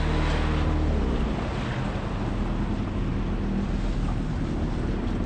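Outboard motorboat under way: the engine runs with a rush of wind on the microphone and water noise. The engine's hum drops in pitch and level about half a second in.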